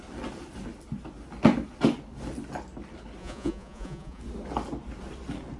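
Handling noise of packing a fabric tote bag: rustling with scattered soft knocks as things go into it, two louder thumps close together about one and a half seconds in.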